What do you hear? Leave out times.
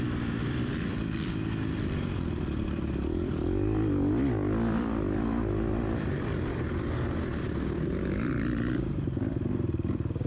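2022 Gas Gas EX250F four-stroke single-cylinder dirt bike engine running hard under way, heard from on the bike, its pitch rising and falling again and again with throttle and gear changes.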